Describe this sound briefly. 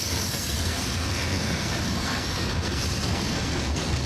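Freight train of covered grain hopper cars rolling past at close range: a loud, steady rumble with clattering wheels on the rails.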